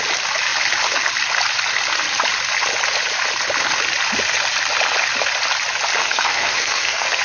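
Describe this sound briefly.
Small pond fountain throwing jets of water that splash steadily onto the pond surface, an even splashing hiss.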